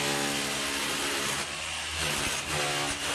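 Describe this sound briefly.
Corded electric chipping hammer chiselling brick and mortar out of a pre-cut pipe chase in a wall.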